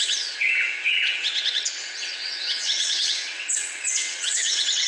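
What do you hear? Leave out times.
Several birds singing and calling at once: a dense chorus of chirps, quick whistled slides and rapid trills.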